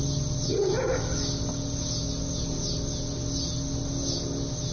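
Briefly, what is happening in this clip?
Insects singing in chorus.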